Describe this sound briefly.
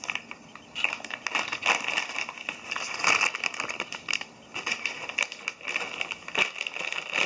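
A foil-lined snack bag crinkling and rustling in irregular bursts as a dog pushes its muzzle inside and shoves the bag about, with short quiet gaps between bursts.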